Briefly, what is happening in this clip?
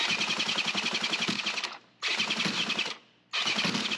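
Old two-stroke outboard boat motor being cranked over with a power drill, its pull starter broken: three bursts of fast rattling clatter.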